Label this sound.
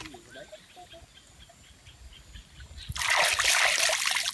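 water splash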